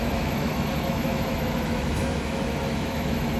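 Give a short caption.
Two coupled EN78A electric multiple units running on a passenger train, with rolling rumble and a few knocks from the wheels on the track. The electric traction drive's whine falls slowly in pitch as the train slows.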